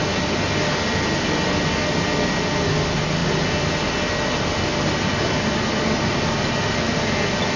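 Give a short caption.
Large forklift's engine running, heard from inside the operator's cab as the machine is driven, its hum shifting in pitch with the throttle.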